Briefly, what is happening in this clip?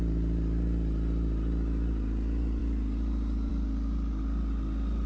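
Honda CBR1000RR Fireblade's liquid-cooled inline-four idling steadily in neutral.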